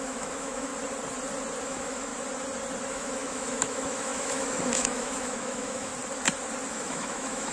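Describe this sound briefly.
A honeybee swarm buzzing steadily, the dense hum of many bees flying close around. A few short sharp clicks break in.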